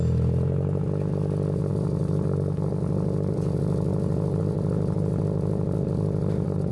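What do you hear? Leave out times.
2013 Subaru BRZ's flat-four boxer engine starting from the push button.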